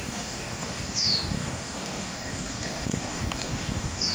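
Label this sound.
bird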